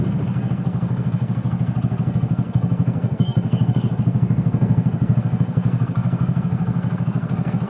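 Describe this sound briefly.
Hero Splendor motorcycle's single-cylinder four-stroke engine running steadily, with an even, rapid firing beat.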